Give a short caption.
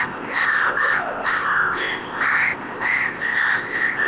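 A flock of crows cawing over and over, many birds at once, agitated at their roost being disturbed.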